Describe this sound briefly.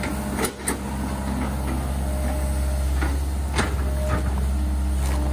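Hitachi hydraulic excavator's diesel engine running steadily under working load while digging, with a few sharp knocks and clanks from the bucket and arm.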